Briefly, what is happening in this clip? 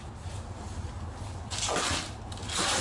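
An old paper sign being pulled off a wall: a string of short tearing, scraping noises, about nine in loose groups, over a steady low hum.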